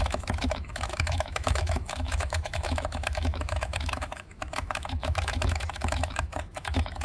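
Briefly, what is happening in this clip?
Fast, continuous typing on a Leopold FC660C keyboard with silenced Topre electrostatic capacitive switches.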